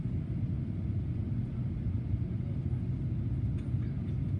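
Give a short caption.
Steady low rumble of engine and airflow noise inside the cabin of a Boeing 737-800 on approach to land, heard from a window seat beside its CFM56-7B engine.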